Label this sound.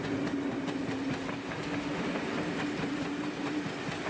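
steam train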